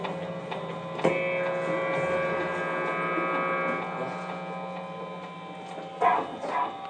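Electric guitars through effects pedals and amplifiers holding a steady, humming drone. A chord is struck about a second in and rings on. Short repeated notes swell in near the end.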